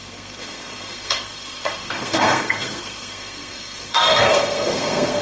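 Utensil clinking and scraping in a stainless steel pot as red cabbage is stirred in hot olive oil: a few light clinks, then a sudden loud clatter about three and a half seconds in, followed by stirring and sizzling.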